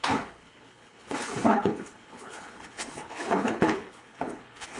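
Club Car golf cart's molded body being pulled and rocked on its frame, giving several irregular knocks and rattles, the sharpest a little before the end.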